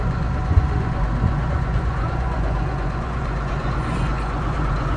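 Boat's diesel engine idling with a steady low throb, and a single sharp knock about a second in.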